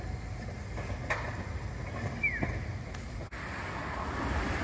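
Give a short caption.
Kagoshima city trams on street track: wheels clacking over rail joints and the junction.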